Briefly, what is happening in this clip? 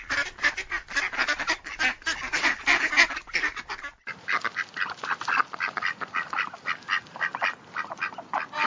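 A flock of ducks quacking, many rapid calls overlapping with no pause.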